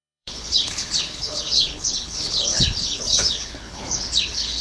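Small birds chirping steadily, many short falling chirps several times a second, starting about half a second in. A single low bump sounds just past halfway.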